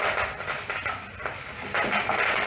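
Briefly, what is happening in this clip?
A ghee tempering of curry leaves, cashews, cumin and black pepper frying in a pan: a steady sizzle dotted with many small crackles as the freshly added curry leaves hit the hot ghee, stirred with a wooden spatula.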